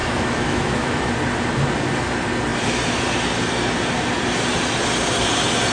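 HSF 1200 triangle folding bag-making machine running with a steady, loud mechanical noise; the sound gets brighter and hissier about two and a half seconds in.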